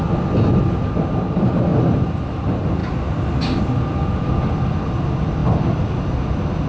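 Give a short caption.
Steady low running rumble of a Joetsu Shinkansen E4-series "Max Toki" bullet train, heard inside the passenger car.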